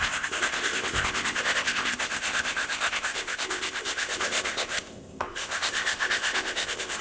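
Coarse P40 sandpaper on a cork block rubbed rapidly back and forth over the end of a wooden broomstick-dowel lure body, rounding off its edge. The strokes stop briefly about four and a half seconds in, with a single click, then go on.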